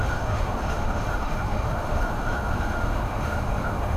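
Steady outdoor city background noise, mostly a low rumble, with a faint steady high tone held throughout.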